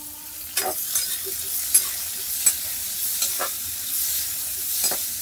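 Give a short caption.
Chopped onion sizzling in hot oil in a kadhai.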